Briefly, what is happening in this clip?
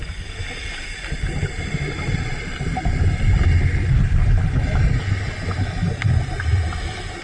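Underwater sound picked up by a camera in its waterproof housing while a diver swims: an uneven low rumble of moving water that swells and fades, with a faint steady high whine and a few sharp clicks or knocks.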